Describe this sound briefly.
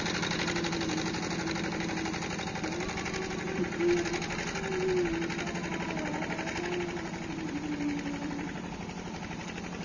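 Small boat engine running steadily.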